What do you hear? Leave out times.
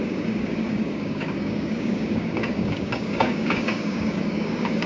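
JCB 3DX backhoe loader's diesel engine running steadily under load as the backhoe arm digs and swings soil, with occasional short sharp clicks and knocks over it.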